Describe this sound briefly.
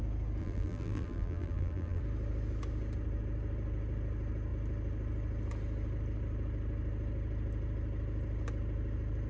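Volkswagen Jetta's engine idling steadily, an even low hum heard from inside the cabin, with a few faint ticks.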